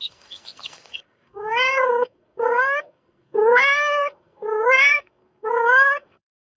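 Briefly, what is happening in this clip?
A series of different animal sounds, one after another.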